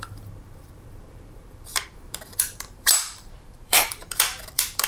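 Sharp clicks and knocks of metal parts on a Sheridan-based pump paintball pistol as it is handled and turned over in the hands. A quiet start, then about ten separate clicks from about two seconds in, the loudest a little past three seconds.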